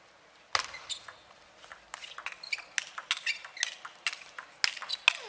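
Table tennis rally: the ball clicking sharply off the paddles and the table, the first hit about half a second in, then a quickening run of clicks. Short squeaks from the players' shoes on the court floor come in among the hits.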